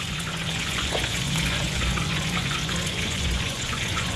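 Chicken pieces deep-frying in hot oil in a wok on their second fry to crisp the skin: a steady sizzling hiss flecked with fine crackles, over a low steady hum.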